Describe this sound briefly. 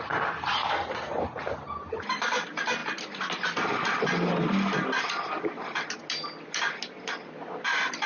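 Hand tools and small metal parts clinking and clicking, with scattered knocks and handling noise, during work on an e-bike motor's mounting and wiring.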